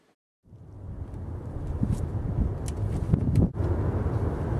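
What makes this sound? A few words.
rain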